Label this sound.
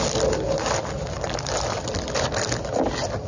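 plastic wrapping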